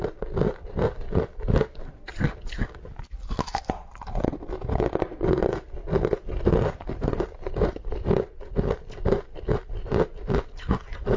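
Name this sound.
chewing ice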